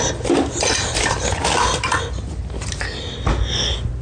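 Close handling noise: a run of short clicks, light rattles and rustles as the phone is moved about against clothing, with a low thump about three and a half seconds in.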